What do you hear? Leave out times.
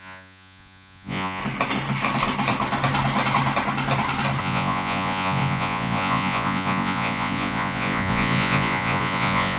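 1919 Märklin 4135 toy steam engine running with its belt-driven model workshop tools.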